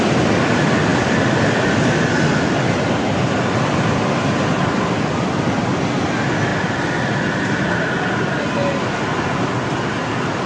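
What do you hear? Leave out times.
Steady rolling noise of electric bumper cars driving across the rink floor, mixed with the general din of the ride hall.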